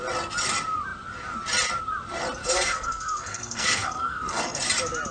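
Hand saw cutting through timber in rhythmic strokes, about one a second, some strokes coming in quick pairs.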